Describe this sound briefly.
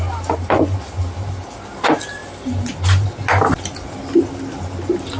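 Eating at a table: about seven sharp clicks and clinks of a spoon and fork against plates and bowls, mixed with smacking while chewing, over a low steady hum.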